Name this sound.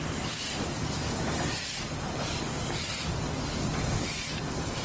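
steam locomotive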